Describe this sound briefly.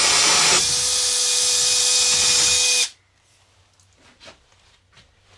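Cordless drill spinning a hole saw through 3/4-inch plywood.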